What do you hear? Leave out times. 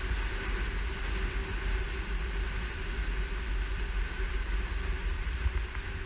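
Steady wind buffeting on a microphone mounted on the hood of a moving car, over the car's constant road and engine hum.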